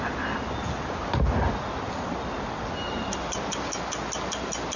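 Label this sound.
clock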